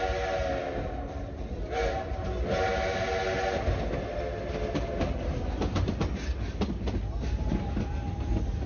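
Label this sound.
steam whistle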